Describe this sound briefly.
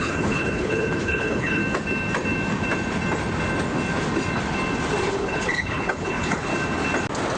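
Freight train cars rolling past close by, steel wheels clattering steadily over the rail joints.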